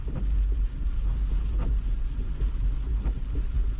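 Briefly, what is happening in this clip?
Car driving in heavy rain, heard from inside the cabin: a steady low road and engine rumble.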